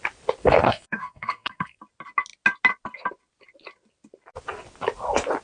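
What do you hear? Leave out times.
Close-miked eating sounds: a wooden spoon scraping and tapping a ceramic dish, and wet chewing of spicy tteokbokki sauce, in short bursts with quiet pauses between.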